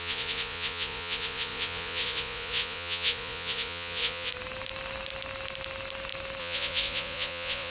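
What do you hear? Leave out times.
Cockpit intercom audio from a Bushcat light sport aircraft on final approach.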